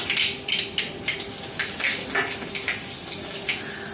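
Mustard seeds popping and dried red chilli pieces frying in hot coconut oil in a wok-shaped pan: an irregular crackle of sharp pops over a steady sizzle.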